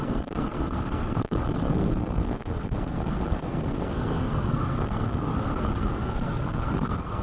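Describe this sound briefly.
Wind rushing over a motorcycle helmet at road speed, heard from inside the helmet, with a Triumph Trident 660's three-cylinder engine running steadily underneath.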